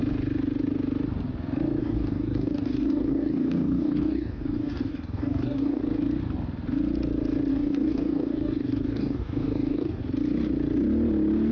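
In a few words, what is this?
dirt bike engine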